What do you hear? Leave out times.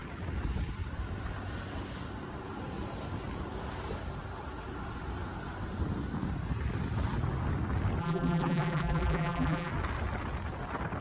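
Wind buffeting the microphone on a moving small boat, mixed with the rush of sea water past the hull.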